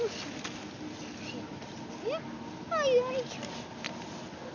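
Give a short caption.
Mostly quiet, with two faint drawn-out vocal calls.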